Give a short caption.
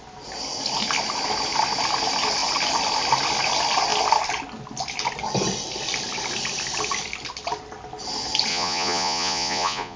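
Water running hard from a bathroom faucet spout with its aerator removed, splashing into the sink basin and over a hand, to flush debris out of the newly connected supply lines. The flow drops off and comes back several times as the hot and cold handles are turned.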